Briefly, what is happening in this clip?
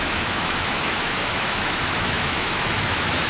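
Heavy thunderstorm rain pouring down, a dense steady hiss.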